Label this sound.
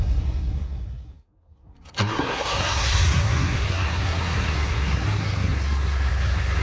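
car engine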